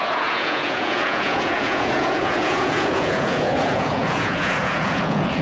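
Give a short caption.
F-22 Raptor's twin F119 turbofan engines, loud jet noise as the fighter flies past overhead.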